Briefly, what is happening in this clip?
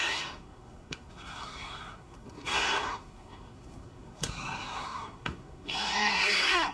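Goats bleating.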